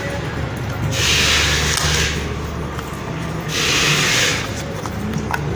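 Sharp plastic clicks as a walkie-talkie's battery cover is pried and slid off, the loudest about one and a half seconds in. Breathing sounds close to the microphone recur every few seconds.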